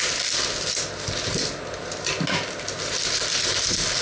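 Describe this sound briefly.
Crinkling and rustling of a plastic bag of onions being handled and cut open with a knife, with a few sharp knocks as onions are set down on a wooden cutting board.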